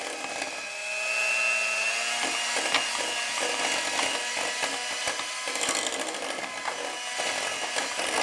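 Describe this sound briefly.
Electric hand mixer running, its beaters creaming butter and agave nectar in a glass bowl. The motor's whine shifts in pitch a few times over a constant clatter and scrape of the beaters against the glass.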